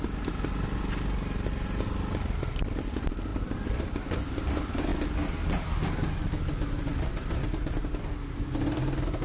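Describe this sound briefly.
Trials motorcycle engine running at low speed, its note rising and falling with short bursts of throttle as the bike is picked over rocks.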